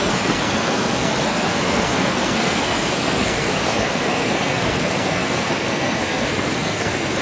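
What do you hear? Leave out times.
Rushing mountain creek: whitewater tumbling over rocks and fallen logs in a steady, unbroken rush.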